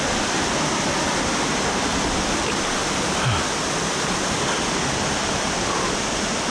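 A river rushing steadily over rocks.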